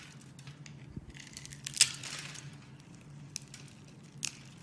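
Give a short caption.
A knife cuts into bars of soap scored in a fine grid, and small soap cubes break off and scatter with crisp crackling and crunching. This comes in three stretches with pauses between, over a faint steady low hum.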